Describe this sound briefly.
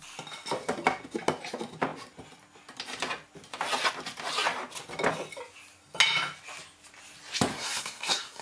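Cordless Makita oscillating multi-tool cutting through a cupboard's thin back panel.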